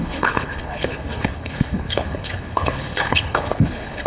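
Pickleball rally: paddles hitting a plastic pickleball and the ball bouncing on the hard court, about ten sharp pops at an uneven pace, the loudest about half a second in.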